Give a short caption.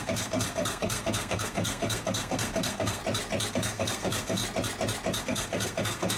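Home-built single-cylinder horizontal model diesel engine (20 mm bore, 44 mm stroke, converted from a hot-bulb engine) running under its own power.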